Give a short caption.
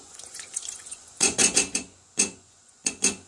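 Butter-and-flour roux sizzling in a stainless steel saucepan; the sizzle dies away as milk goes in. A few sharp knocks of a utensil against the pan follow.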